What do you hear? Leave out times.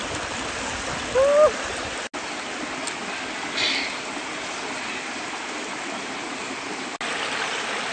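Steady rush of a flowing stream.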